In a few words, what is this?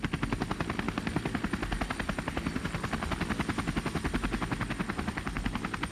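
rotor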